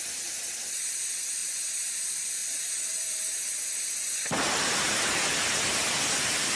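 Steady hiss of gas venting at the base of the Momo 2 rocket on its pad; about four and a half seconds in, the rocket engine ignites with a sudden, louder rushing noise that holds on.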